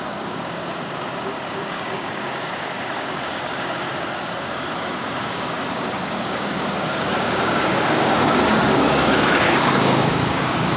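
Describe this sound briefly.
Road vehicles passing by, each swelling and fading.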